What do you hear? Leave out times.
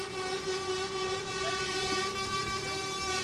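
Truck air horns sounding almost continuously as a convoy of trucks sets off, one held tone with overtones over the running of the engines.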